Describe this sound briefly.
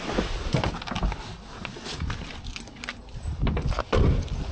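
Getting out of a car with a handheld camera: rustling and jingling of keys, several knocks and thumps.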